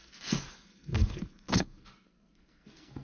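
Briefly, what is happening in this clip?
A cardboard parcel being unpacked by hand.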